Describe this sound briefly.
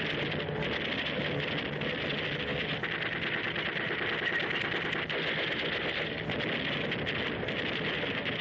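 Propeller aircraft engines droning steadily under a loud rush of air noise.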